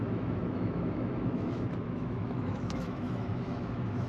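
Steady engine and road rumble of a car driving along. It cuts out suddenly for a moment near the end.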